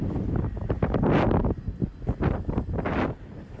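Wind buffeting a phone microphone in several strong gusts, over the low steady rumble of a moving river-cruise boat. The gusts ease off near the end.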